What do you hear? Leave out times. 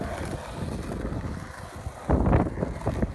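Skateboard on a concrete bowl.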